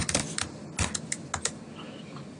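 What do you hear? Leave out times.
Typing on a computer keyboard.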